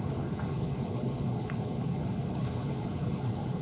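Weber SmokeFire pellet grill running hot: a steady low drone from its fan and fire, with one short sharp click about one and a half seconds in.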